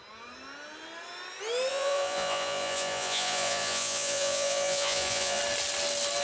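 Prettycare W200 cordless stick vacuum starting on its high setting: a whine that rises as the motor spins up, settling about one and a half seconds in into a steady high-pitched hum. From about two and a half seconds in, small debris is drawn in off thick carpet with scattered clicks and rattles.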